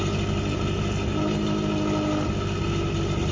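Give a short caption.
Honda Civic hatchback's four-cylinder engine idling through a newly installed aftermarket exhaust, running rough: an idle problem the owner put down to the spark plugs and suspected ignition timing.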